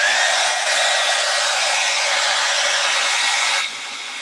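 Hair dryer switched on, its motor whine rising as it spins up, then blowing steadily, drying fresh chalk paint. About four seconds in it drops noticeably quieter and keeps running.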